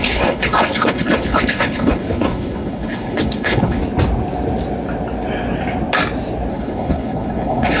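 Light clicks and taps from small objects being handled close to the microphone: a quick run of small clicks that thins out over the first three seconds, then two sharper single clicks, one near the middle and one a couple of seconds later.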